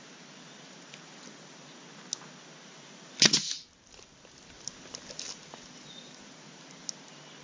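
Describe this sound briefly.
Ridgid pneumatic 18-gauge brad nailer firing brads into the corners of a pine trim frame: about six sharp shots at irregular intervals, with light clicks of handling between them.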